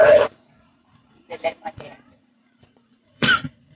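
A person coughing twice, once at the start and again about three and a half seconds in, with faint voices between.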